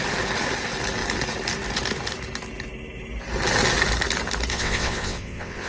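Desiccant beads pouring from a plastic bag into the air-dryer canister of an AirMatic suspension compressor, a steady trickle at first, then the bag crinkling with small ticks as the last beads are shaken in. It pauses briefly about two and a half seconds in.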